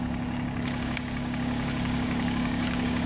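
Mini excavator's diesel engine idling with a steady hum. A single sharp click stands out about a third of the way in, with a few fainter ticks around it.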